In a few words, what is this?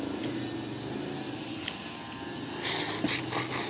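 utensils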